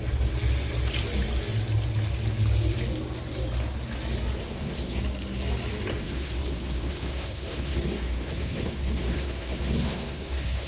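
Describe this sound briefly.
Water running steadily from a tap, splashing on a tiled shower floor.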